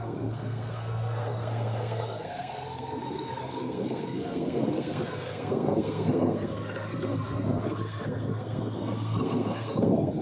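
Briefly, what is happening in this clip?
JCB 3DX backhoe loader's diesel engine running as the machine drives along the road.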